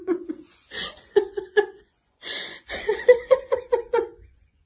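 A person laughing in runs of quick, high-pitched 'ha' bursts, with a sharp breath drawn in twice between the runs.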